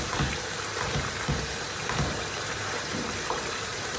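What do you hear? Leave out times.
Wooden spoon stirring a tomato and pepper sauce in a non-stick frying pan, with soft, irregular knocks of the spoon against the pan over a faint, steady sizzle of the sauce cooking.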